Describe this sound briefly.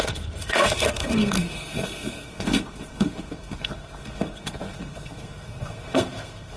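Split firewood knocking and clattering in a metal basin as it is lifted, carried and set down.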